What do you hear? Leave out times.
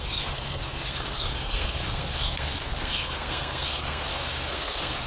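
Outdoor ambience: many small birds chirping over a steady rush of wind with a low rumble.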